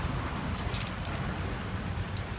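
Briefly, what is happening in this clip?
Scattered light metallic clicks and rattles from an aluminium folding walker as it is gripped and shifted.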